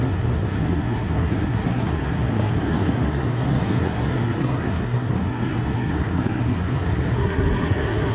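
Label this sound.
diesel train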